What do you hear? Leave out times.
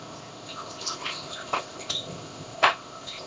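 A few sharp clicks and knocks of kitchenware handled on a tabletop.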